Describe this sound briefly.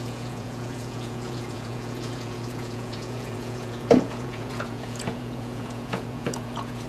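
Milk poured from a paper carton into a metal saucepan, a steady pour over a low, even hum.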